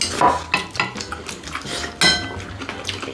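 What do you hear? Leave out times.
Chopsticks and spoons clicking and clinking against ceramic plates and brass bowls during a meal, with short eating noises between them.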